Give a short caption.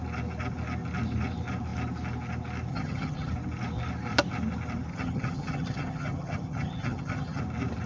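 Steady motor hum running without change.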